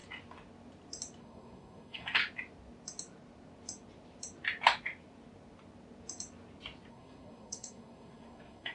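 Computer mouse clicks and keyboard key presses, about twenty short, sharp clicks spaced irregularly over a faint steady hiss.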